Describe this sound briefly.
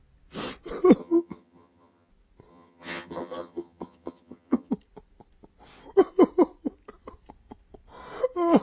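A man crying: shaky gasping inhales and short broken sobs in quick catches.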